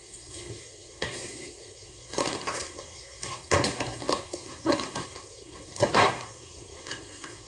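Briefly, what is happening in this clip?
Knife cutting fruit on a thick round wooden chopping block: a string of irregular knocks.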